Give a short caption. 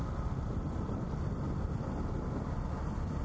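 Yamaha XTZ 150 motorcycle riding along: a steady low rumble and rush of engine, road and wind noise.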